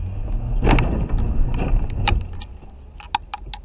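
Car collision heard from inside a dashcam car: a loud crunching impact about a second in, more crunching and scraping for about a second after, then a few sharp clicks near the end, over steady low road rumble.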